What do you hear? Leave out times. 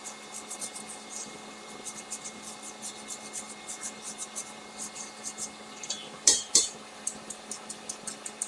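Almond flour and powdered sugar being worked through a fine-mesh metal sieve over a stainless steel bowl, making a fast scratchy ticking.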